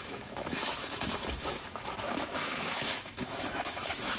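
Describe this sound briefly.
Cardboard parcel box being torn open by hand.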